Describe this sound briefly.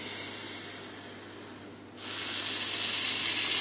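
Bull snake hissing.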